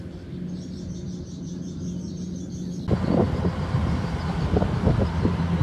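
Combine harvester diesel engines running steadily in the distance, a low even drone. About three seconds in the sound jumps suddenly louder and rougher, with scattered crackling.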